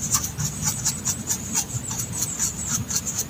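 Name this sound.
brush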